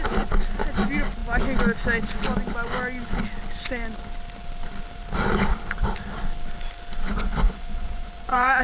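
A man's voice talking indistinctly in short bursts, with a couple of knocks from the camera being handled. A thin steady high tone runs under it all.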